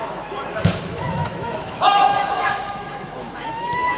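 A football kicked on an indoor artificial-turf pitch: one sharp thump about a second in. About two seconds in, a player gives a loud, high-pitched shout lasting about a second, over the chatter and calls of the hall.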